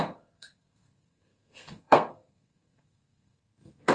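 Steel-tip darts thudding into a wall-mounted dartboard: two sharp single hits about two seconds apart, with a third landing right at the end.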